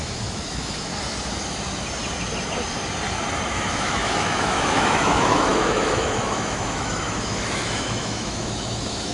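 Road ambience with a motor vehicle passing, its sound swelling to a peak about five seconds in and fading again.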